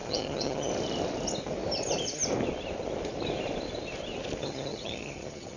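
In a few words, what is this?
songbirds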